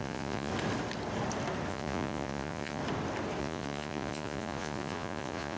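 Steady rain falling, with scattered sharp ticks of drops.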